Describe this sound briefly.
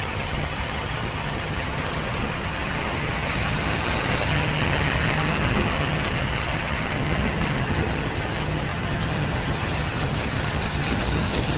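Heavy thunderstorm downpour of rain mixed with hail pelting the asphalt and puddles, a steady dense hiss.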